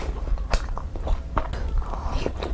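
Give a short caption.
Close-miked wet mouth sounds of biting and chewing a curry-coated, bone-in piece of mutton eaten by hand: an irregular run of short smacks and clicks over a steady low hum.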